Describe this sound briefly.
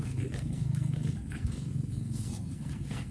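A low, steady engine-like rumble.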